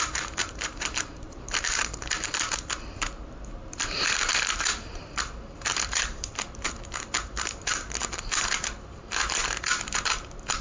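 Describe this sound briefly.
A 3x3 speedcube turned rapidly in the hands during a timed solve: quick plastic clicks and clacks of layers turning, in bursts with short pauses between.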